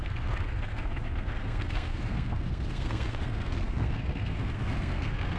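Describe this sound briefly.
Wind buffeting the helmet or bike-mounted camera's microphone while riding a mountain bike: a steady low rumble, over a dense crackle of the tyres rolling on the trail.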